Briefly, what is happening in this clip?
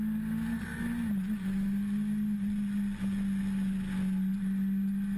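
1988 Suzuki GSX-R750J Slingshot's inline-four engine heard on board under way, its revs rising and falling through the bends.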